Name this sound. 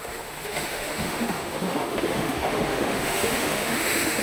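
sea waves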